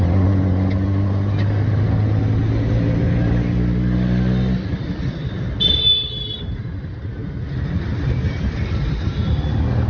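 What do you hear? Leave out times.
Auto rickshaw engine running in street traffic.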